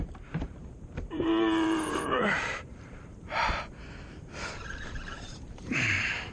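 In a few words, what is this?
breathing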